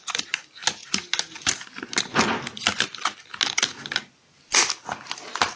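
Irregular clicks and knocks of 9-volt batteries and a clear plastic box being handled, with a short rustling stretch about two and a half seconds in and one sharp, louder click near five seconds in.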